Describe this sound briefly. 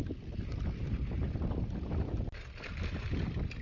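Wind rumbling on the camera microphone of a gravel bike rolling along a rough, patched asphalt lane, with tyre noise and light rattles over the bumps.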